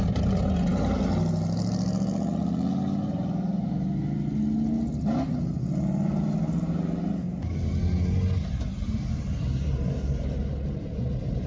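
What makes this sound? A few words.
car engine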